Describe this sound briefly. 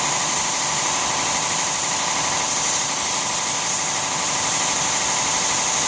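Compressed-air siphon-feed spray gun hissing as it sprays a mahogany shading finish, over the steady running hum of an air compressor.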